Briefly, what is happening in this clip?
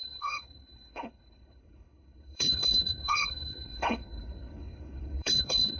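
Mobile phone ringtone playing over and over.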